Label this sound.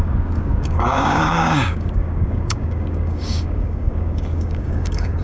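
voice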